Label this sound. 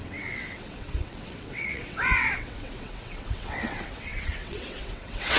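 bird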